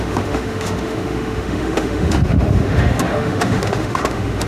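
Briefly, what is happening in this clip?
A screwdriver is working screws out of a hard plastic display base, making scattered light clicks and scrapes of metal on plastic over a steady background hum.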